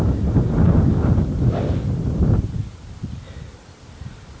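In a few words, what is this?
wind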